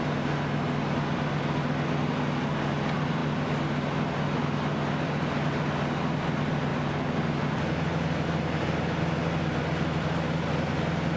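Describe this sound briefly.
Tractor engine running steadily close by, powering a turf-planing machine.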